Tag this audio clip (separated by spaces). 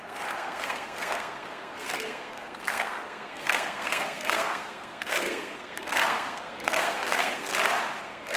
2 setembre inde 11 independencia 2021